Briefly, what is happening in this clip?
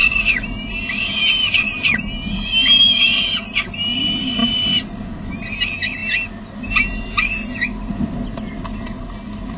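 Peregrine falcon chicks begging at a feeding.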